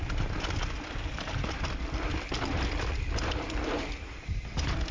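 Mountain bike descending a dry dirt trail at speed: wind buffeting the microphone in a constant low rumble, tyres rolling over the dirt, and frequent sharp rattles and knocks from the bike over bumps and roots, easing briefly near the end.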